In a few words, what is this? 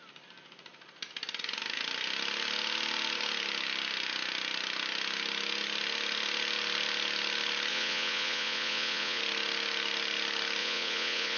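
tractor engine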